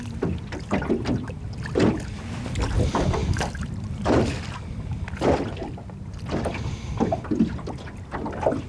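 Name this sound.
boat hull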